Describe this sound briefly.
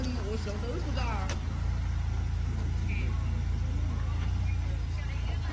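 Tank 300 off-road SUV's engine running with a low, steady rumble as the vehicle crawls slowly through a muddy, rutted climb.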